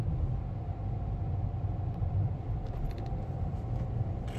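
Steady low rumble of a running car heard from inside the cabin, with a brief hiss near the end.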